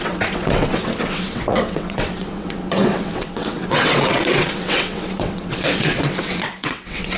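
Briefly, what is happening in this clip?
Cardboard shipping boxes being cut open and handled: a knife slitting packing tape, with cardboard flaps rustling, scraping and knocking in quick, irregular bursts. A faint steady hum runs underneath.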